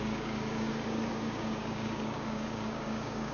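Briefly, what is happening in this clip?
Riding lawn mower engine running at a steady speed while mowing, a constant drone that holds one pitch.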